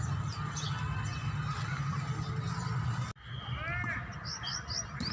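Small birds chirping again and again over a low steady rumble. The sound breaks off for an instant just before three and a half seconds in, and then comes one short, loud call.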